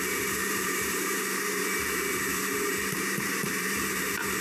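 A 750-watt countertop blender running steadily as it purées cooked corn with water. It keeps running because it would not switch off. A few light clicks come near the end.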